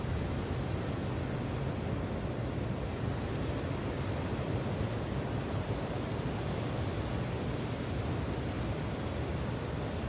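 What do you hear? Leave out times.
Steady rush of sea surf and wind, with wind rumbling on the microphone.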